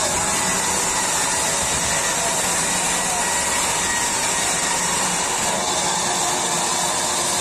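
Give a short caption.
Large sawmill band saw running and cutting through a wooden slab as it is fed by hand: a steady, even noise with a strong high hiss.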